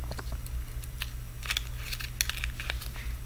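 Plastic blind-bag toy packaging crinkling and crackling in the hands as it is unwrapped, a scatter of short sharp crackles and clicks, over a steady low hum.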